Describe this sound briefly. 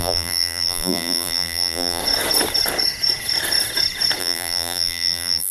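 Night insects trill steadily in a rapid, even pulse, over the rustle and small knocks of a tent and its bag being handled.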